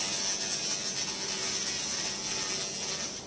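1000 W continuous fiber laser cleaning head ablating rust off a steel plate: a loud steady hiss with a high whine. It cuts off just before the end as the laser stops firing, leaving the machine's quieter steady hum.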